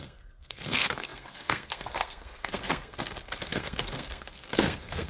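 Crinkling and crackling of a plastic padded mailer and packing tape being handled and pulled free from a cardboard box, with louder crackles about a second in and near the end.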